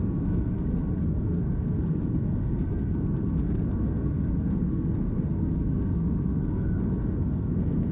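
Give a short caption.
Airbus A330-300 taking off, heard from a window seat inside the cabin: the engines' steady, loud rumble at takeoff power with a faint steady whine above it, through the takeoff roll and climb-out.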